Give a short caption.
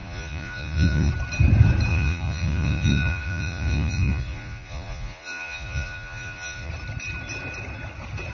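Cowbells on grazing cattle ringing on and off as the animals move, with gusts of wind rumbling on the microphone.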